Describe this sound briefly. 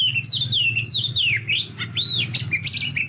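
Greater green leafbird (cucak ijo) and oriental magpie-robin (kacer) singing back and forth in a dense, rapid, unbroken stream of chirps, whistles and harsh squawky notes.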